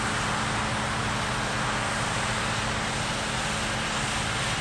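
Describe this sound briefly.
Combine harvester at work harvesting wheat.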